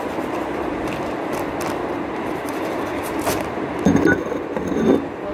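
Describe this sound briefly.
Plastic bag of blue icing being handled.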